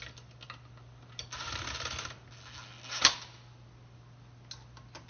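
Metal parts being handled as an electric motor is fitted onto an EverClean's cast housing: scattered light clicks and short scrapes, with one sharp clack about three seconds in. A steady low hum runs underneath.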